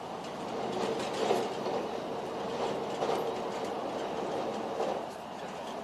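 Limited Express Sonic electric train running at speed, heard from inside the passenger car: steady running noise and a held tone, with wheel clicks over the rails. It is louder while the train passes close to a wall and eases off about five seconds in, as the line opens out.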